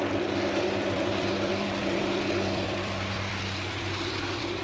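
Garden-scale model freight cars rolling past on the track: a steady whirring rumble with a low hum, slowly fading as the end of the train goes by.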